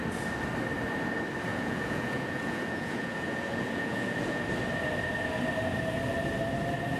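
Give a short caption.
JR West 683-series Thunderbird electric express train pulling away and accelerating past. Its inverter-driven motors whine with a pitch that climbs as it gathers speed, over a rumble and clatter of wheels on rails that grows steadily louder.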